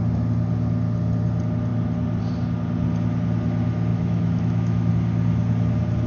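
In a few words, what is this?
truck engine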